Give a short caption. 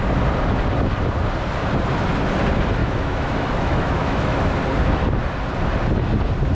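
Inside an old non-air-conditioned city bus on the move: steady engine rumble and road noise, with wind rushing in through the open door and buffeting the microphone.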